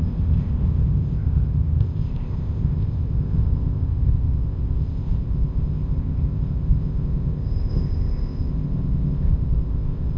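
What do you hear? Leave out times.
Alpine A110's turbocharged 1.8-litre four-cylinder engine heard from inside the cabin, running at light, steady load as the car drives slowly, a low rumble without hard revving.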